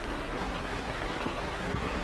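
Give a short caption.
Steady faint hiss of an old film soundtrack, with a few small scattered clicks and crackles.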